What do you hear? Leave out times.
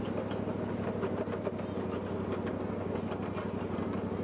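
Miniature train's locomotive engine running steadily, with faint scattered clicks.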